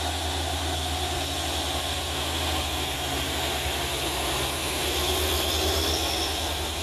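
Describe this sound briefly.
Heavy diesel trucks, Hino box trucks among them, climbing a steep grade slowly under heavy load: a deep, steady engine drone.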